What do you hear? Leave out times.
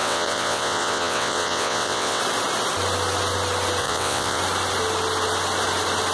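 Heavy rain falling steadily, an even, unbroken hiss.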